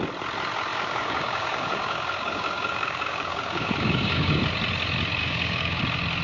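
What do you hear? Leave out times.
1997 Ford F450 rescue truck's engine idling steadily.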